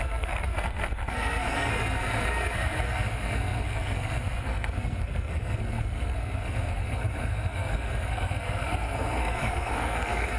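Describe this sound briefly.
Steady rumble of jet engine and airflow inside the cockpit of a Black Eagles KAI T-50B Golden Eagle jet trainer in aerobatic flight, with faint whining tones that drift up and down in pitch.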